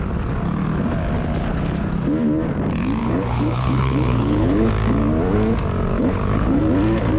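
Dirt bike engine revving hard and repeatedly, its pitch sweeping up and dropping back many times in quick succession, over a steady low drone.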